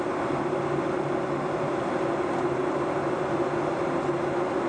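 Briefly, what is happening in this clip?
Cabin noise inside a Boeing 737-800 airliner in flight: the steady rush of air past the fuselage with the even hum of its CFM56 turbofan engines, a few fixed low tones over the rushing noise.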